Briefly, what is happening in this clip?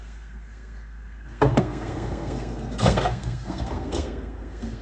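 Kitchen drawers being slid and bumped.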